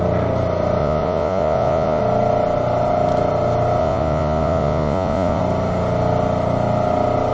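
Steady machine hum at a constant pitch, like a small motor or appliance running, with no change in level.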